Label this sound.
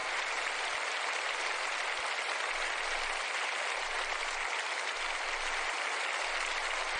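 applause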